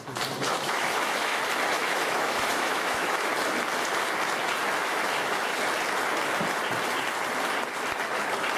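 Audience applauding steadily, starting suddenly after a moment of silence.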